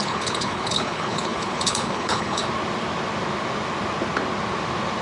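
A wooden spoon stirring thick sauce in a stainless-steel pot, with a few light taps and clicks in the first half, over a steady background hum.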